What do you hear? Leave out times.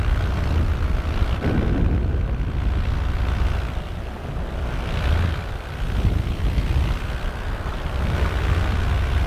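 Vittorazi Moster 185 single-cylinder two-stroke paramotor engine running steadily in flight, pushing its propeller, with a heavy uneven wind rumble on the microphone.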